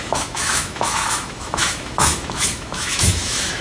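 Dry-erase marker writing on a whiteboard: a string of faint, short squeaks and scratches as each stroke of the figures and the fraction line is drawn.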